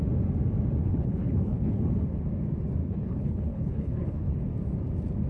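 Steady low cabin noise of an Airbus A350 airliner in flight: the even rumble of engines and airflow heard from an economy-class seat.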